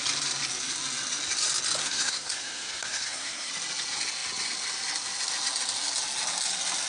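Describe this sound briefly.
Battery-powered Plarail toy trains running on blue plastic track: a small motor's steady whir with frequent light clicks and rattles of plastic wheels and cars over the track.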